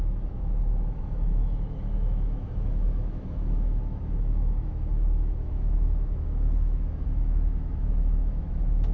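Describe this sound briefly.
Diesel engine of a Kobelco SK485 excavator running steadily, heard from inside its cab as a low, even drone.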